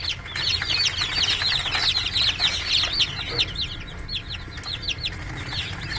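A brood of newly hatched bantam chicks peeping, many short falling peeps overlapping, thinning out for a couple of seconds past the middle before picking up again. A low steady hum runs underneath.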